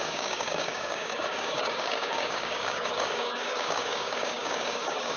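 Electric hand mixer running steadily, its beaters whipping butter and egg in a glass bowl.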